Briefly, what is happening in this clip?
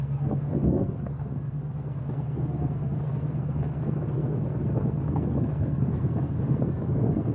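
Ford Expedition driving slowly on a gravel dirt road: a steady low drone of engine and tyres.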